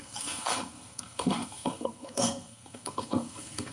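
A string of light clicks and knocks from handling a clamp meter as its jaws are closed around a battery cable, the sharpest click a little past halfway.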